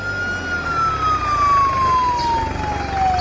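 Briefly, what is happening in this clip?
Police car siren: one long wail falling slowly in pitch, over a steady low engine rumble, the sign of a police car arriving.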